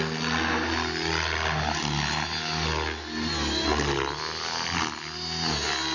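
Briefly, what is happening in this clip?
Align T-Rex 600E electric RC helicopter in aerobatic flight: a steady high whine from the motor and rotor head, with tones that slide up and down in pitch as the rotor is loaded and the helicopter swoops past.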